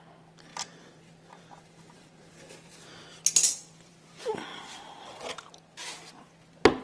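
Metal hand tools clinking against the concrete floor. Near the end, an oil drain pan is set down and pushed into place under the outboard's gearcase with a few loud knocks and clatters.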